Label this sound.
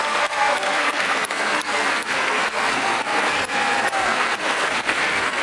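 applause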